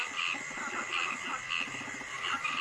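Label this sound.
frog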